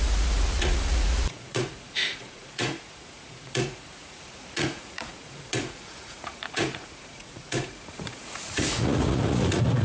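Handmade wooden gear clock (Clayton Boyer's Swing Time design, with a balance pendulum) ticking faintly, about one tick a second with a few lighter clicks between.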